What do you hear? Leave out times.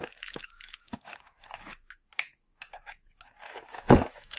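Packaging being handled and torn open by hand: irregular rustling, crinkling and tearing.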